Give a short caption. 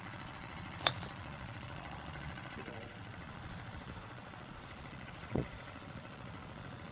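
A golf driver striking a ball off the tee.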